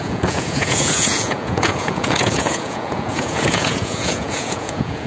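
Rustling and scraping handling noise with several sharp clicks, from the recording camera being moved and rubbed close to its microphone.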